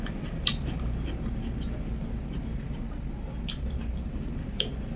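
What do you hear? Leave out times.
Close-up eating sounds: a person chewing mouthfuls of rice and omelette eaten by hand, with many short wet mouth clicks and smacks. A steady low hum sits underneath.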